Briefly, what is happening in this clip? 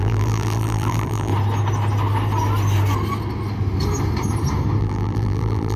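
Small crawler bulldozer's diesel engine running steadily as it pushes rock and dirt with its blade.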